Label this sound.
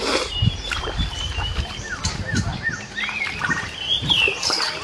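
birds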